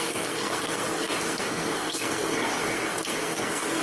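A crunchy bite into a Flamin' Hot Cheeto-coated fried pickle right at the start, then soft chewing with a couple of faint crunches.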